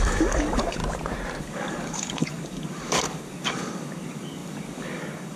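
Water splashing and sloshing from a hooked smallmouth bass being brought in by hand in shallow river water, fading as the fish calms, with a few short clicks and one sharper click a little over halfway through.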